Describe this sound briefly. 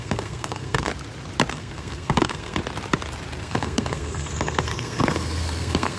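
Rain falling, with many sharp, irregular drops hitting close to the microphone over a steady patter and a low rumble underneath.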